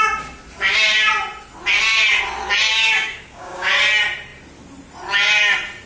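Young cats meowing repeatedly: six meows about a second apart.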